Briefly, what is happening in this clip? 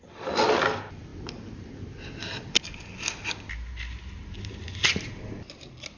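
An old wooden dagger scabbard being stripped by hand: its yellow bands and metal fittings are pulled off and its two wooden halves split apart. This comes through as several bursts of tearing and scraping, with sharp clicks and light knocks between them.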